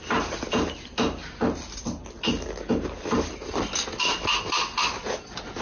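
A steady run of soft thuds, about two to three a second, a little brighter and sharper near the end.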